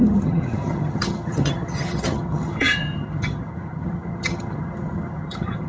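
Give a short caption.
Close-up eating sounds of a woman chewing a mouthful of shawarma: soft chewing with scattered small mouth clicks.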